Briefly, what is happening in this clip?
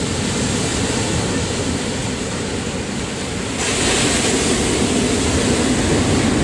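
Ocean surf breaking and washing up a sandy beach, the rush of water swelling and falling with each wave.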